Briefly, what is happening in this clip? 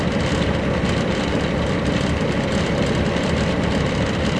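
Caterpillar C13 ACERT diesel engine of a 2007 MCI D4500CL coach bus running steadily, a low drone that holds its pitch throughout.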